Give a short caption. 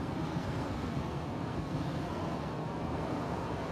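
Train crossing a steel truss railway bridge, heard from beneath.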